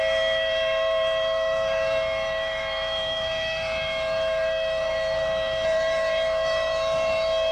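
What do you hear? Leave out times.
Outdoor tornado warning siren sounding one steady, unwavering tone with strong overtones.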